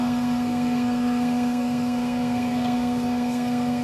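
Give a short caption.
Bitzer HSN 7461-70 semi-hermetic screw refrigeration compressors running under test: a loud, steady mechanical hum with a strong constant tone and its overtones.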